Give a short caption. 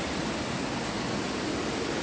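Steady rush of a waterfall, falling water making a constant even roar with no breaks.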